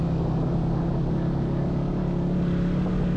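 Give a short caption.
A vehicle engine running at a steady speed, a constant low hum under a rushing noise, with no change in pace.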